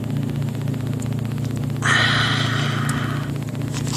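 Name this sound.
car interior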